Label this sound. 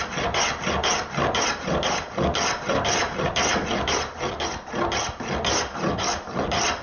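hand plane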